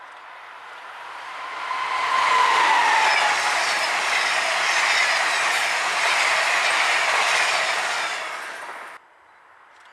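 Amtrak electric passenger train approaching and passing close by at speed: a rising rush of wheels on rail, with a whine that drops in pitch as the front goes by, then the steady rush of the passing cars. The sound cuts off abruptly near the end.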